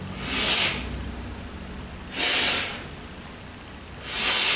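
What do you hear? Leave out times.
A woman's forceful breathing during fast standing yoga front bends.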